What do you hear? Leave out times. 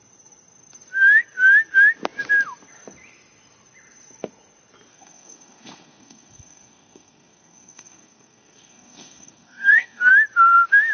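Short rising whistled notes in quick runs of three or four, repeated several times, over a steady faint high insect drone.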